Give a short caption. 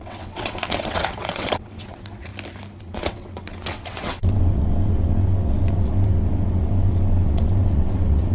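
Rustling, crinkly handling of cloth and embroidery thread with small clicks.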